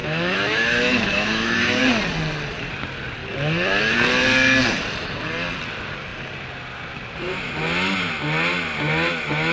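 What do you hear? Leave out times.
Arctic Cat Turbo snowmobile engine revving up and down over and over as the throttle is worked.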